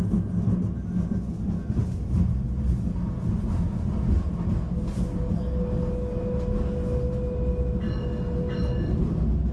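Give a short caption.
Inside a moving NJ Transit River Line diesel light rail car (Stadler GTW): steady low rumble of the diesel engine and wheels on the rails.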